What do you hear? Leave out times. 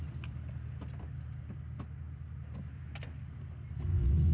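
2005 2500HD pickup truck's engine running, heard from inside the cab, with a few faint clicks.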